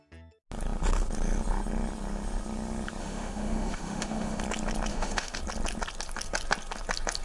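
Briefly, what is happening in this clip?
A cat lapping water from a drinking glass, close-miked.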